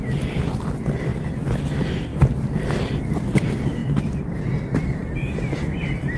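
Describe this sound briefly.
Footsteps on rock and grass, scattered irregular steps and scuffs over a steady low background noise.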